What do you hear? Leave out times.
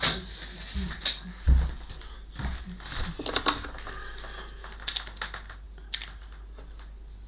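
Clatter of household items being handled and set down.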